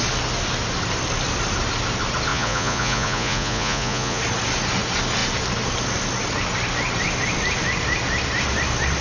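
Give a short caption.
Outdoor nature ambience: birds trilling and chirping over a steady insect chorus.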